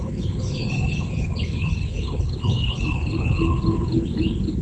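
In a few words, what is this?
birds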